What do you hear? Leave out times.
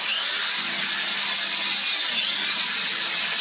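Cordless drill boring a hole through the bottom of a stainless steel pot.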